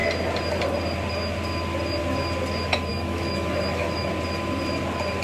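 Knife and fork working through kunafa on a ceramic plate, with a few light clicks of cutlery, the sharpest about two and a half seconds in, over a steady low machine hum.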